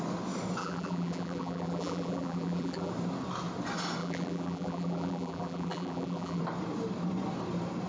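Restaurant dining room sounds: dishes and cutlery clinking now and then, a few sharp clicks scattered through, over a steady low hum.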